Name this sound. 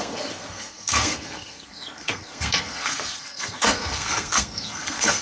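cement tools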